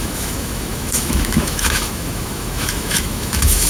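Paper and card being handled on a table: a sharp click about a second in, then soft, faint rustling as paper pieces are pressed down and the card is moved.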